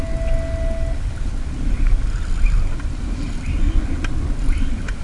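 Wind rumbling on the microphone and sea water washing around a small sit-on-top kayak. A steady high tone carries over from before and stops about a second in, and two faint clicks come near the end.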